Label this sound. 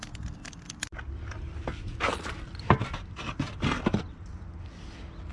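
shovel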